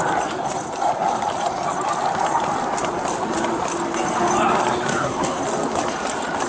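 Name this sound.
police siren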